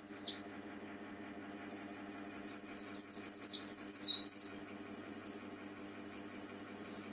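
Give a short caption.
Oriental white-eye (Zosterops palpebrosus) singing.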